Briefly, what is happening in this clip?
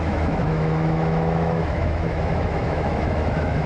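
Yamaha MT-09's inline-three engine under way, its pitch repeatedly rising as the throttle opens and dropping back at gear changes or when easing off.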